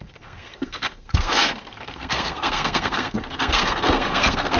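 Irregular scraping and rustling against a cardboard box as kittens scrabble about in it under a stroking hand, starting about a second in.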